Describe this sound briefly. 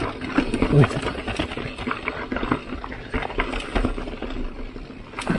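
Mountain bike rolling over wooden boardwalk planks and a rock-paved trail: a steady rush of tyre noise with irregular small rattles and knocks from the bike going over the boards and stones.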